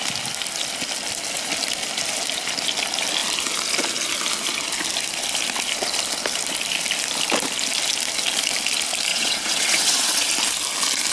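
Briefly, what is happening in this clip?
Raw steak sizzling in hot oil in a frying pan over a small camp stove, a steady hiss with a few scattered sharp pops.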